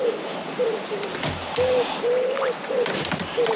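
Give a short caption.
A pigeon cooing in repeated short, low phrases, with a few sharp knocks and rustles of fishing tackle being handled.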